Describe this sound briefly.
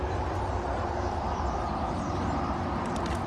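Steady low rumble and hiss of an idling vehicle, with a faint steady hum and a few faint high chirps from a large flock of birds perched on power lines.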